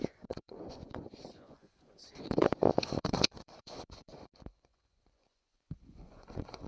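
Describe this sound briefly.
Handling noise from the plastic leaf blower housing and hand tools being moved about: irregular clicks, knocks and scrapes in several bursts.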